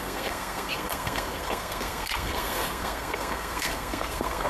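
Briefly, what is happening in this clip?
Close-up eating of fried chicken wings: chewing with sharp, irregular crunches and clicks.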